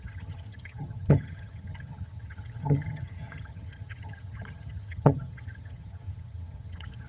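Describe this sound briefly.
Necky Chatham 18 sea kayak being paddled: splashing and dripping from the paddle strokes over a steady watery hiss.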